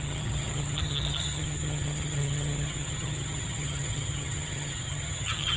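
Streamside ambience: a steady high-pitched insect drone over a low rumble, with two quick runs of about three chirps each, one about half a second in and one near the end.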